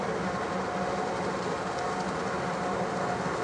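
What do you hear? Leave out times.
Claas Jaguar 960 forage harvester chopping corn: a steady machine drone with several held tones, growing steadily louder as the harvester comes closer.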